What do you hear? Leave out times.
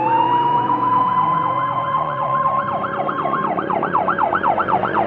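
Emergency sirens sounding.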